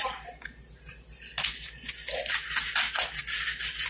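Plastic fork stirring and scraping through dry seasoned flour in a bowl: a run of irregular, scratchy strokes as the flour is tossed.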